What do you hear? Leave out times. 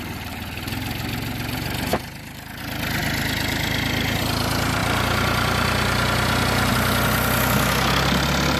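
Ford 445D skip loader tractor's diesel engine running steadily under light load.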